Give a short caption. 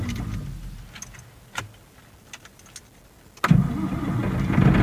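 Diesel tractor engine being started on ether, in two attempts. It turns over and fires.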